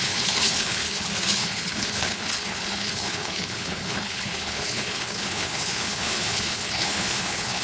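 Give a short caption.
Thick caramel custard bubbling and sputtering steadily in a pan over a gas flame as it thickens, stirred with a wooden spatula.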